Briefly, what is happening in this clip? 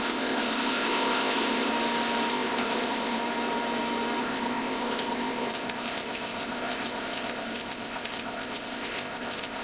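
Robotic arc welding torch running a bead along a steel pipe seam: steady, dense crackling and hissing of the arc, with a steady hum underneath.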